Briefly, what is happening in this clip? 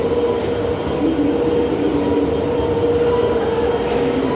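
An 81-553.3 metro train pulling into a station.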